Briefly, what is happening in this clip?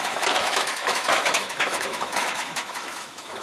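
Rattling and scraping at a chain-link fence gate, with footsteps crunching on gravel.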